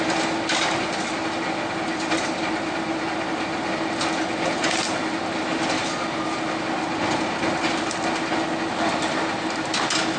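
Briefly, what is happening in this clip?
Heizohack 6300 wood chipper running with a steady hum as brushwood is fed into it, branches cracking and splintering as they are chipped.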